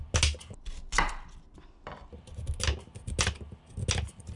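Kitchen knife slicing a peeled raw potato into thick rounds, each cut ending in a sharp knock of the blade on a wooden cutting board; about five cuts, unevenly spaced.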